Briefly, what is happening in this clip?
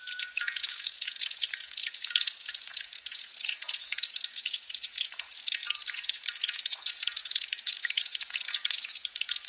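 Batter-coated chicken legs deep-frying in hot oil in a steel wok.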